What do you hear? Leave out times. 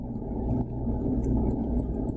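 Steady low background hum, with faint scattered light ticks of a stylus writing on a tablet screen.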